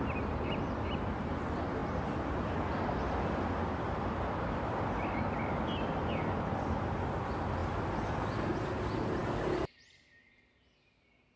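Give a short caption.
Outdoor ambience in three abrupt cuts.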